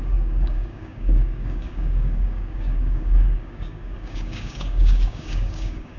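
Foundation brush buffing liquid foundation over the face, heard as a cluster of quick, soft rubbing strokes from about four to five and a half seconds in. An uneven low rumble runs underneath and is the loudest sound.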